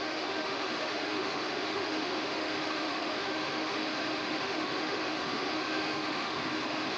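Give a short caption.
Drill press running steadily, its motor and spindle turning while the bit bores mounting holes in a metal bar.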